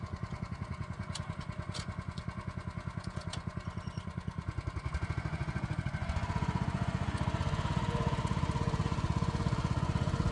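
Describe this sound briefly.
Belarus 09N walk-behind tractor's small single-cylinder petrol engine running steadily.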